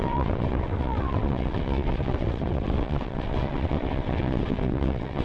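Passenger train running at speed, heard from an open carriage window: a steady rumble and rush of wheels on the track.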